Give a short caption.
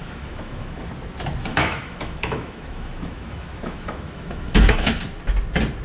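Clicks and knocks of a door being handled.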